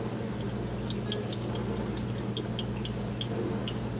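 Steady low electrical hum in a quiet kitchen, with a scatter of faint light ticks from about a second in.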